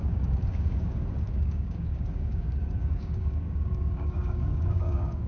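Steady low rumble of an intercity bus on the move, engine and road noise heard from inside the passenger cabin, with scattered faint ticks and rattles. A faint steady tone comes in about halfway through.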